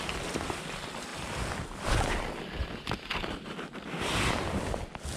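Wind buffeting a body-worn microphone in gusts, with rustling and brief knocks from jacket and rod handling while a double-handed salmon fly rod is lifted and cast. The sharpest knock comes about two seconds in.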